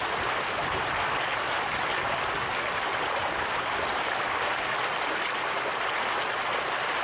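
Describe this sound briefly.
The almost-frozen Bow River flowing, a steady, even rush of moving water.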